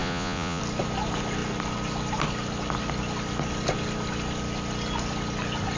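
Steady hum and trickle of aquarium filters and pumps, with a few light clicks of a metal fork against a plastic tub of instant mashed potatoes as microworm culture is worked in.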